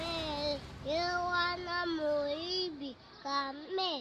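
A high voice singing long held notes with a wavering pitch, in short phrases broken by brief pauses about one second and three seconds in.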